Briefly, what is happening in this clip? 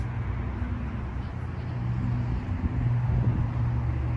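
Steady low hum of idling car engines, with a noisy haze of road traffic behind it.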